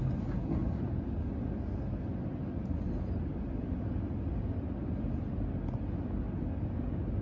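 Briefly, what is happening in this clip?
Steady low rumbling background noise with no distinct events, with a few faint ticks.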